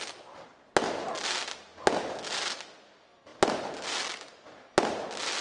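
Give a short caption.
Aerial fireworks going off in quick succession.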